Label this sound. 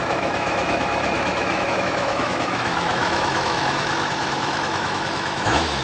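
quad engine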